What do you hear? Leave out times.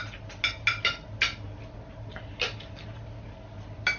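Spoons and forks clinking and scraping on ceramic plates as people eat.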